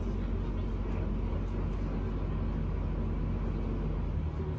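Passenger boat's engine running with a steady low drone as the boat comes alongside a quay.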